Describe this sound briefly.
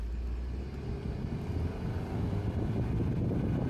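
Car driving on a paved road.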